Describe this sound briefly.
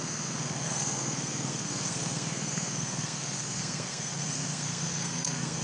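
Insects droning steadily at a high pitch over a low steady hum.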